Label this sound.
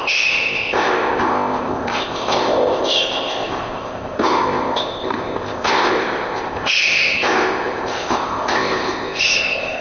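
tennis ball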